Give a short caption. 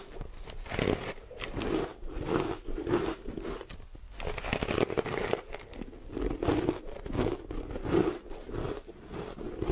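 Close-up chewing of frosty ice in the mouth.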